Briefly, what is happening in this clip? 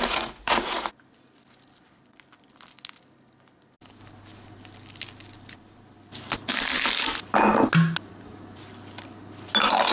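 A large serrated knife sawing through the crisp crust of a toasted, cheese-topped baguette on a wooden board. Later comes a run of quick knife strokes chopping fresh parsley on the board, and further bursts of crunching and scraping.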